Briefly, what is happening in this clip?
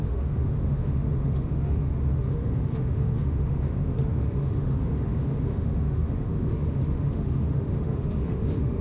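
Steady in-cabin drone of a Bombardier CRJ1000 in the climb after take-off: the rear-mounted turbofan engines and the airflow over the fuselage heard from inside, a constant low rumble.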